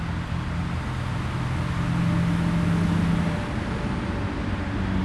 Titusville, Hopewell Township, NJ, USA - Radio aporee
This was recorded by Washington's crossing on the Delaware river.